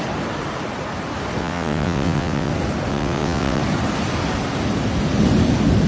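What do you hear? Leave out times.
Rough sea surf breaking and washing up a sandy beach, with wind buffeting the microphone.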